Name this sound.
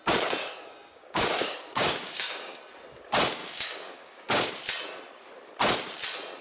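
gunshot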